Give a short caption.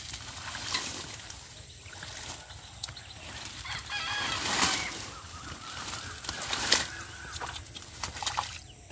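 Repeated splashing and rustling as water hyacinth is pulled by hand out of shallow muddy water.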